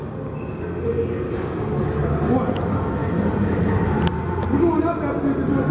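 Gym ambience: indistinct voices over a steady low rumble, with one sharp click about four seconds in.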